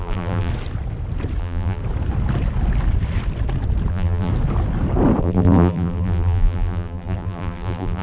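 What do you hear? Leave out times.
Wind buffeting the microphone, a steady low rumble, with water sloshing around a plastic kayak drifting on shallow water.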